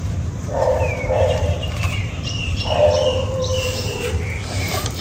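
Animal calls in three short bouts, with thin high bird chirps between them, over a steady low hum.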